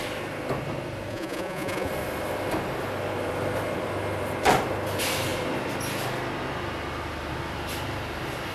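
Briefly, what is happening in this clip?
Steady running noise of polishing and buffing machines in a knife-blade polishing department.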